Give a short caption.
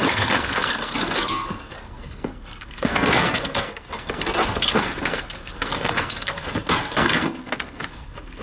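Scrap being loaded onto a heaped trailer: a red steel hand-truck frame and other metal junk clanking, rattling and knocking against the pile. The clatter comes in several clusters of knocks.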